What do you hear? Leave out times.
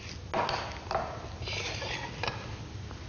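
Scattered light clicks, scrapes and knocks of a metal ice-cream scoop working lemon sorbet in a ceramic bowl, with a few clinks against a glass dessert cup. Faint overall.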